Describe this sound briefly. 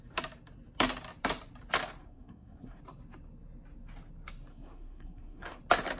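Sharp plastic clicks and snaps as the plastic bezel around a Dell Precision M4600 laptop's keyboard is pried up.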